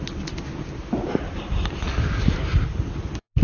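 A Swedish log candle (a log cut in a cross and burning from inside) burning, with faint scattered crackles and pops over a soft steady hiss of flame; the sound drops out for a moment near the end.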